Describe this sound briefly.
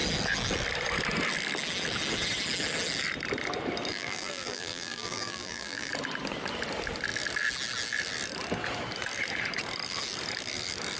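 Spinning reel being cranked on the retrieve, its gears and bail whirring and clicking faintly and unevenly, over water lapping around a kayak.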